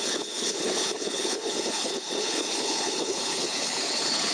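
Jet airliner's engines spooling up to takeoff thrust: a loud, steady rush of engine noise that keeps getting louder, with a high whine rising near the end.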